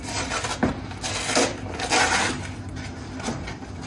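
A long cardboard shipping box handled and turned on a wooden workbench: several short rustling, scraping noises of cardboard, loudest about one and a half and two seconds in.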